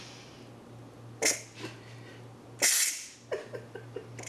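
Ninja Foodi pressure cooker's release valve venting steam during a quick pressure release: short hissing spurts about one and a half and three seconds in, then a longer hiss starting near the end.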